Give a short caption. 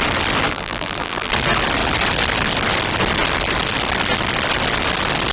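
Car driven at speed on a track, heard from inside the cabin: engine, road and wind noise blend into one very loud, steady wash with no clear engine note.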